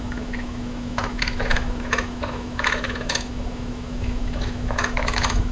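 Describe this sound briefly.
Typing on a computer keyboard.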